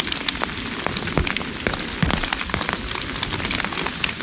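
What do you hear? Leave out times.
Rain pattering on an umbrella and forest leaves: a steady hiss of rain with many separate drop hits at irregular intervals, some of them much louder and sharper.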